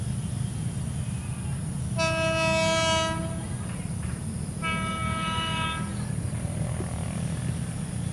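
A JR 205 series electric commuter train sounds its one-note horn three times as it approaches: a blast of about a second, a fainter, echoing second blast, and a louder third one starting just before the end. A steady low rumble from the oncoming train runs underneath.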